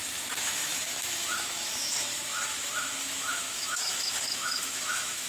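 An animal giving a run of short, slightly rising calls, about two a second, over a steady high insect drone. A few sharp clicks sound among the calls, the loudest about three and a half seconds in.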